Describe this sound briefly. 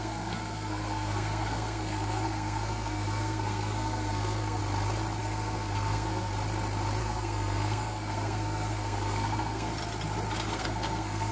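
Diesel engines of a JCB backhoe loader and a Mahindra 575 DI tractor running steadily while the loader works.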